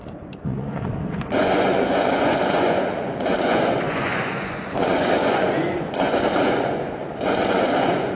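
Heavy automatic gunfire in long, dense bursts. After a few scattered cracks, the first burst cuts in about one and a half seconds in, and four more follow at intervals of one to two seconds.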